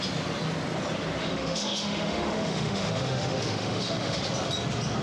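Caged budgerigars chirping, many short high calls scattered throughout, over a steady low rumble.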